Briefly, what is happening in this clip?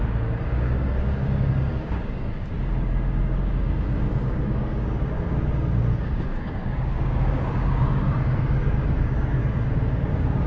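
Volvo truck's diesel engine and road noise heard from inside the cab while driving, a steady drone whose low engine note shifts in pitch a few times.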